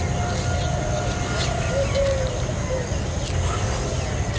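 A dove cooing, a short series of low coos through the middle, over a steady low outdoor rumble with a few faint sharp ticks.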